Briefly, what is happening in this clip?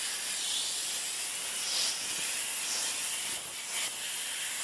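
High-pressure water jet from a 3000 psi pressure washer hissing as it blasts against plastic chairs.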